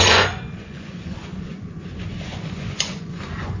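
A short paper-towel rustle at the start, then faint scattered clicks and clinks of tableware and lobster shell being handled against the foil tray, with one sharper click about three seconds in.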